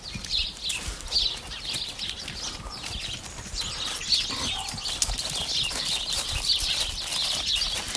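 Small birds chirping and twittering steadily in the background, with scattered footsteps and scuffs on gravel.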